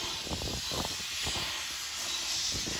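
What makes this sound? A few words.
steam locomotive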